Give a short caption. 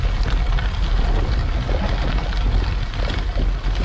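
Wind buffeting the microphone: a steady, heavy low rumble with light crackling.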